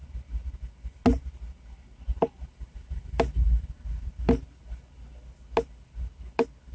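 Sparse, irregular single clicks or taps, roughly one a second, over a faint low rumble, heard from inside a car cabin.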